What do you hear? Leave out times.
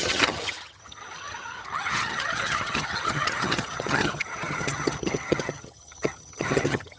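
Radio-controlled truck's motor whining as it drives through shallow water, the pitch rising and falling as it revs, with water splashing from the tyres.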